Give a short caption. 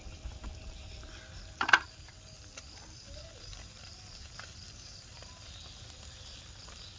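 Pangasius catfish grilling over charcoal: faint sizzling with small crackles from the coals, under a steady high insect chirring.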